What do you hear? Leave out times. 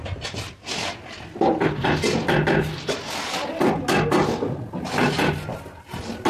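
Hammer striking a wood chisel to cut a joint in a wooden window frame: runs of rapid sharp knocks with short pauses between.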